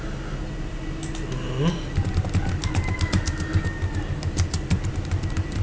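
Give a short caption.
Typing on a computer keyboard.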